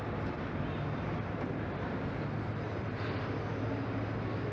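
Steady low drone of small engines running, over a wash of outdoor background noise.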